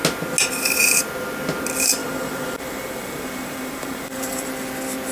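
Metal utensil clinking against a ceramic plate as a slice of cake is set down: a few light clicks in the first two seconds, the loudest a short ringing clink about half a second in. A steady low hum underneath.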